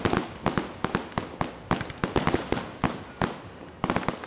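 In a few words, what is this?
fireworks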